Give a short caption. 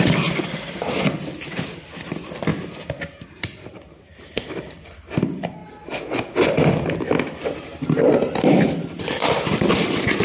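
Hands tearing packing tape and pulling open a cardboard shipping box, with irregular rips, scrapes and crinkling of cardboard and paper.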